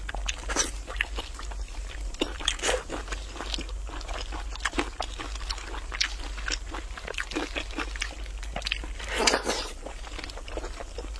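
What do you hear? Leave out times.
Close-miked eating of braised pork: wet chewing, lip smacks and mouth clicks, with several louder slurping or sucking sounds spread through. A steady low hum runs underneath.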